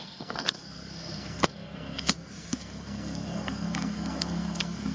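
A few sharp clicks and snaps, then a steady low engine hum that sets in about three seconds in and holds.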